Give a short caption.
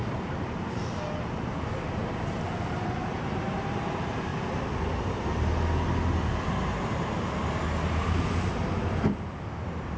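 2009 Orion VII NG CNG transit bus's natural-gas engine pulling away from the curb and fading as the bus drives off down the street.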